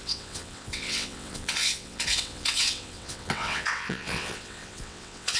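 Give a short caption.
Kitchen utensils clattering.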